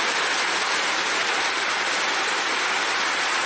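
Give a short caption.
Heavy rain falling steadily, with water running off a roof edge: an even, unbroken hiss.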